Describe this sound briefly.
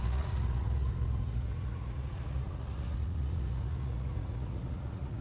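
Road vehicle engines.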